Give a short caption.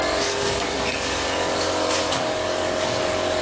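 PLC-controlled automatic lathe running steadily, a constant machine hum with a few sharp clicks along the way.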